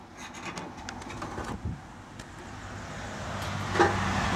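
A motor vehicle running and growing steadily louder as it approaches, with a low engine hum. A few light clicks and knocks from the grill being handled sound over it, the sharpest about four seconds in.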